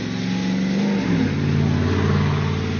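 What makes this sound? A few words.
thunder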